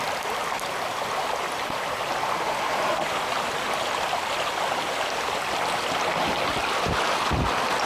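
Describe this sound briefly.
Steady rushing wind noise on the camera microphone, slowly building.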